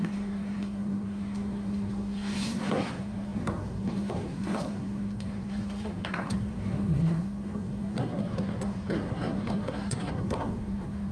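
Wooden knocks as timber frame sections are fitted together, then clicks and taps as a steel screw clamp with plywood pads is set on the joint and screwed tight, over a steady low hum. The loudest knock comes about two and a half seconds in.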